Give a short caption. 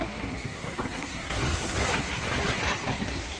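Tractor engine running steadily while driving on the road, mixed with heavy wind rush on the microphone.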